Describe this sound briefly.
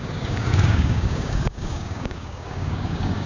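Street traffic noise: motorcycle engines running as the bikes ride along the road.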